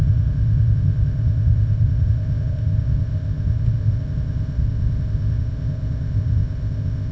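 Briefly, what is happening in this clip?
A steady, deep rumbling drone with a slightly wavering level.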